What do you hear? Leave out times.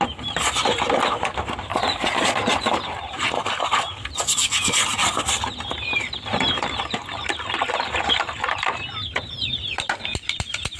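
Rusty steel parts being scrubbed by hand in a basin of soapy water: splashing, rubbing and small clicks of metal. Chickens cluck in the background.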